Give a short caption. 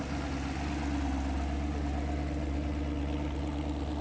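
A hot rod sedan's engine running steadily at low speed as the car rolls slowly up and close past, growing louder as it nears.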